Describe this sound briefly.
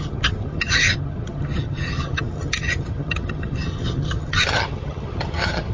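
Knife blade clicking and scraping against metal: first cutting cooked octopus in a frying pan.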